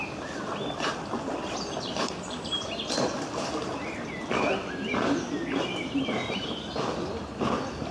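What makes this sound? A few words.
dog swimming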